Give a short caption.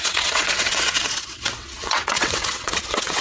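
Padded mailer envelope crinkling and rustling as it is pulled open by hand, with irregular sharp crackles throughout.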